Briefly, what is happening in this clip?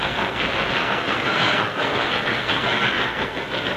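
Norfolk & Western steam locomotive hauling a freight train past, with a steady, loud train noise and the clatter of cars on the rails.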